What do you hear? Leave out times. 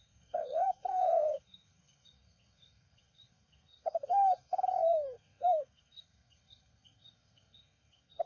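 Spotted dove cooing.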